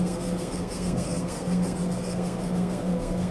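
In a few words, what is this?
paintbrush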